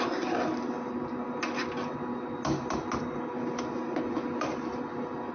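Metal spoon stirring a thin mutton and chickpea curry in a metal pot, knocking against the pot's side and rim in irregular sharp clicks.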